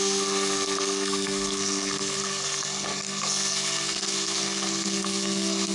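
Chopped onions and green chillies sizzling in hot oil in a pan: a steady frying hiss, just after they were dropped in.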